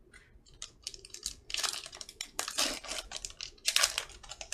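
Foil wrapper of a 2020 Panini Mosaic football card pack crinkling and tearing as it is ripped open by hand, in clusters of short crackles that grow denser and louder towards the end. A few light clicks of trading cards being handled and set down come first.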